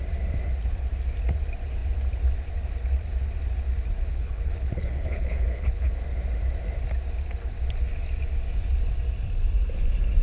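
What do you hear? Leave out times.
Underwater ambience picked up by a submerged camera: a steady low rumble with scattered faint clicks and a few brief soft hisses.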